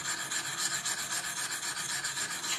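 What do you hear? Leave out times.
Steel block plane iron rubbed back and forth on a wet coarse sharpening plate to flatten its back. A few separate strokes come first.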